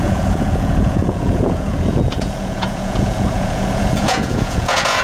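Case CX36B compact excavator's Yanmar three-cylinder diesel engine running steadily while the upper structure swings, with scattered light knocks. About four seconds in there is a short harsh burst of noise, and a longer one about five seconds in.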